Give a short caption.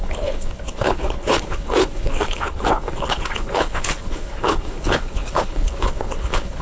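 Close-miked eating sounds.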